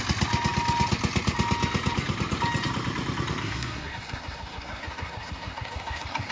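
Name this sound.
motorcycle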